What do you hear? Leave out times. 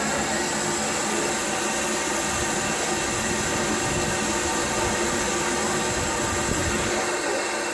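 Small steam locomotive standing with a loud, steady hiss of steam.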